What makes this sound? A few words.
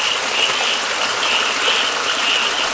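frog chorus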